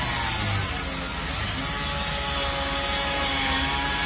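Rhino 700 portable bandsaw mill running as it saws through a large log: a steady machine hum with several higher steady tones from the blade in the cut.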